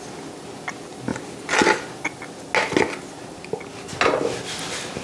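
Light knocks, clicks and scrapes of a plastic stand-mixer bowl being lifted, tipped upside down and handled as bread dough is turned out of it. The sharpest knock comes about two and a half seconds in.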